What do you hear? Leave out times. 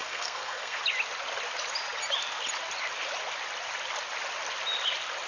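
Shallow forest stream running over rocks.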